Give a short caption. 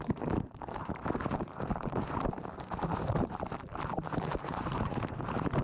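Niagara Falls' spray and falling water drenching the camera: a loud, continuous rush of water with the flickering buffet of spray and wind hitting the microphone.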